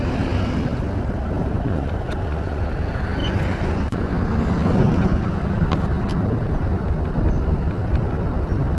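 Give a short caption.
Steady wind rush and engine and road noise from a moving motorcycle, with a few swells as other vehicles pass.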